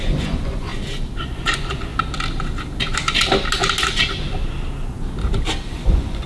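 Light metallic clicking and jingling of small metal parts as a marker lamp is handled and tried on a sidecar mudguard, with a quick run of clicks about halfway through.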